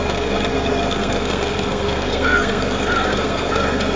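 Steady hum of camera operating noise picked up by a camcorder's built-in microphone. From about halfway in, a bird calls four times in short, evenly spaced notes.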